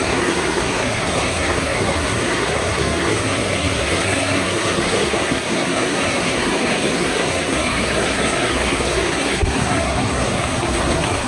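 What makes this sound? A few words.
stream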